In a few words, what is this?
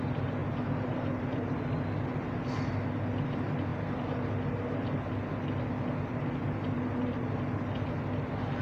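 espresso machine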